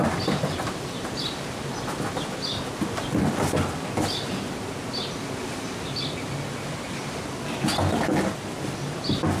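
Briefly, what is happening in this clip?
Kittens' paws scrambling and scratching on a flattened cardboard box, in several short flurries of scratches and light thumps.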